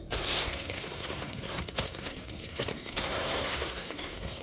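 Clear plastic wrappers crinkling as small fridge-magnet toys in them are handled and pulled open, with a couple of sharper clicks.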